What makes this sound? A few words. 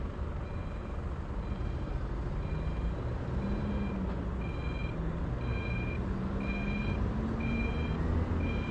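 crossing signal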